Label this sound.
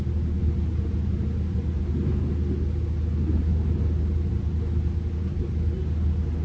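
excavator engine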